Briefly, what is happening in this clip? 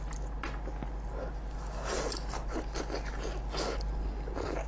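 Close-miked eating of braised sheep's head: biting and chewing, with scattered sharp wet crunches and smacks, over a steady low hum.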